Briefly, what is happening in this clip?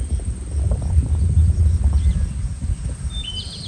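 Small birds chirping in short, high calls a few times, over a steady low rumble and a few soft knocks.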